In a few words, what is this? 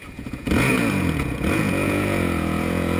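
dirt bike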